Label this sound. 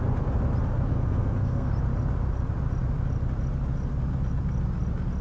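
outdoor ambience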